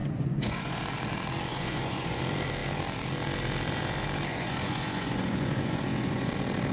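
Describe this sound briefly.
Kubota mini excavator's diesel engine running steadily under work.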